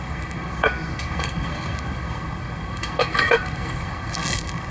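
Three sharp clinks of small hard objects, each with a brief ring: one about a second in and two close together a little past three seconds, followed by a short soft hiss.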